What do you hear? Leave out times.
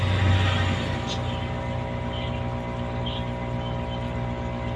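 Aquarium air pump humming steadily with a low buzz that swells now and then, and faint scattered pops from the bubbling air stone.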